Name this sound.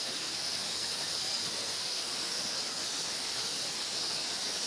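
slab cutter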